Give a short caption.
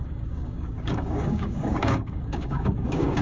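Under-bunk storage drawer of a Volvo FH truck cab pulled out by hand.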